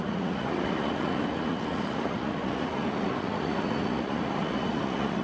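A stationary E5-series Shinkansen at the platform with its onboard equipment running: a steady low hum with a fainter high whine over a constant rushing noise.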